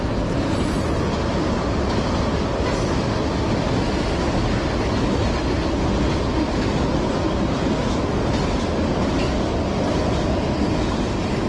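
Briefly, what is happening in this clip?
Freight train of hopper and tank cars rolling across a railroad bridge: a steady, continuous rumble that holds without a break.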